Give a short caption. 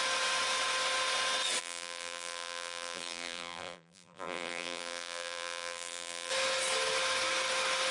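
Table saw running with a steady whine while crosscutting a wooden board into short pieces, the pitch wavering briefly as each cut begins.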